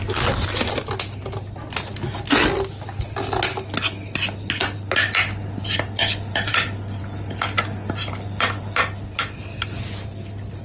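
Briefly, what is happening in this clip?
Baking parchment paper crinkling and rustling as it is handled to line a metal springform cake tin.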